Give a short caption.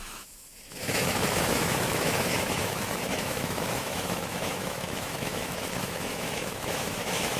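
Ground fountain firework (the 'Flying Cranes' from a Category 1 fountain assortment) spraying sparks.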